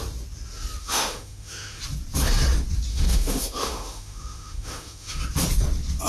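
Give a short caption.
Heavy panting from a man doing bends and thrusts.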